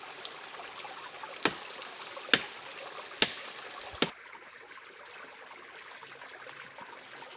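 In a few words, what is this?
stream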